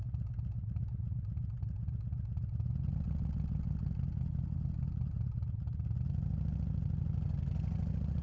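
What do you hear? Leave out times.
Harley-Davidson Softail's 124 cubic inch S&S Evo V-twin engine running at low speed, a steady deep note.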